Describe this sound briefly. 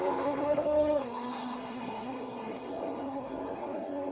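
A drag-racing car launching down the strip and accelerating hard, its engine pitch climbing, dropping at each gear shift and climbing again.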